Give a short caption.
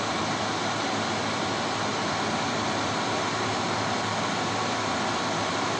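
Classic bathroom hand dryer running steadily: an even rush of blown air over a constant motor hum.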